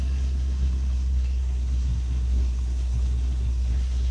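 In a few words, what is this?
car engine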